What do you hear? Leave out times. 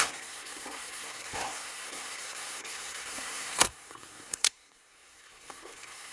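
Chicken wings deep-frying in a pot of hot oil with a steady sizzle, stirred and turned with metal tongs.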